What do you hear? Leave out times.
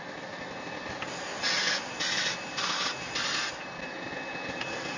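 Laser welding head on a prismatic battery module line welding the cell terminal poles.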